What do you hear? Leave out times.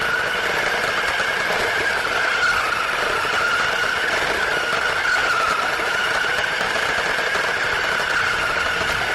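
Radio-controlled car, heard close up from a camera mounted on it, giving off a loud, steady, high-pitched whine that wavers slightly.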